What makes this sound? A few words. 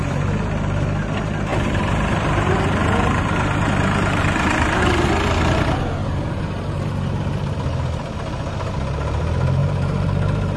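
tractor engine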